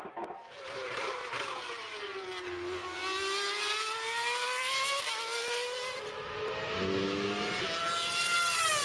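Formula 1 cars' 2.4-litre V8 engines screaming at high revs on track. The engine note sinks to a low point about two and a half seconds in, climbs again, and near the end rises to a high scream before falling off sharply.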